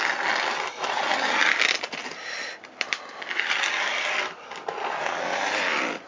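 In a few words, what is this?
model train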